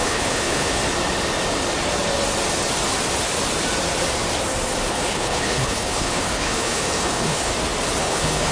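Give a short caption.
Heavy rain hissing steadily over the metro station.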